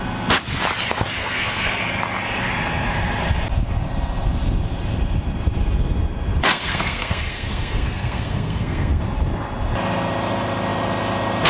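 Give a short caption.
Self-propelled howitzers firing.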